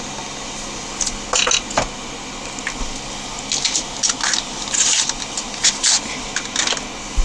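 Marker pens and a spiral sketchbook being handled: scattered light clicks and scratchy ticks of pen caps and barrels, with a low thump near the end.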